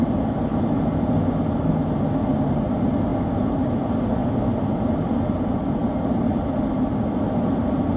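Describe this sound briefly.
Steady road noise heard inside a car's cabin on an interstate: a low, even rumble of tyres and engine.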